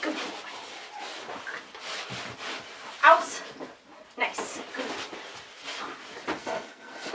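Belgian Malinois playing tug on a fabric tug toy: scuffling, knocks and thumps of the struggle, with a few short vocal sounds, one just after the start, one midway and one near the end.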